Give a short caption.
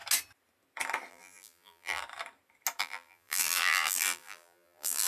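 Marbles rolling and clattering through a plastic Gravitrax marble run, with sharp clicks and knocks as they run along the rails and drop through the pieces.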